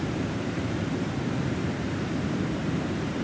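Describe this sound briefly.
Waterfall rushing: a steady, unbroken roar of white water tumbling over rocks.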